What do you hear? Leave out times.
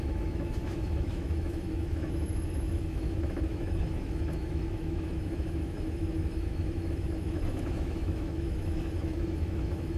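Boeing 787 airliner cabin noise: the steady low rumble of the jet engines and airflow heard from inside the cabin, with a constant hum above it.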